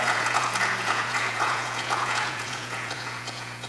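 Congregation applauding, the clapping fading away over about four seconds.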